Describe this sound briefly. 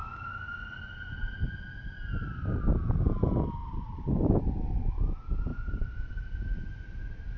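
Ambulance siren on wail.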